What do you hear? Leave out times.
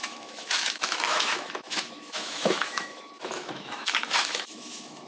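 Crinkling and rustling of an infant formula refill pack being handled and its powder poured into a Baby Brezza formula machine's plastic powder container, with light plastic knocks from the container's lid. The sounds come in a series of short irregular bursts.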